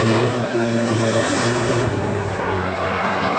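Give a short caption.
A pack of compact-sedan race cars running laps on a short oval, their engines revving and easing through the turns.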